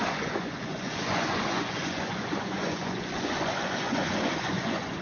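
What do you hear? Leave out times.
Small waves lapping quietly on a sandy beach, with a dog's legs splashing as it wades through the shallows; the water noise swells up a few times.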